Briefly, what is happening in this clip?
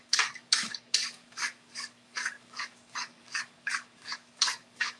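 Hand-twisted wooden pepper mill grinding peppercorns.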